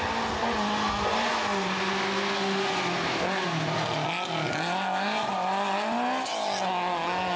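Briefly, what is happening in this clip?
Rally car engines revving hard as the cars race past on a tarmac stage, the pitch repeatedly climbing and dropping with gear changes and lifts off the throttle.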